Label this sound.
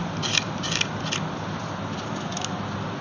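knife peeling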